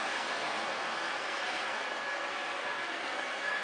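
Steady mechanical noise with a faint, unchanging high whine as a tram is moved along the rails of a low-loader trailer.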